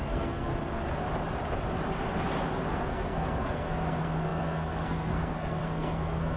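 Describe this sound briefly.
A vehicle engine running steadily under a rush of road and wind noise, its pitch drifting up and down a few times as the speed changes.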